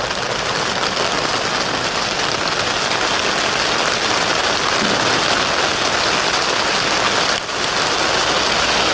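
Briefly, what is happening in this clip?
Steady rain falling on a tent, an even hiss of drops on the fabric.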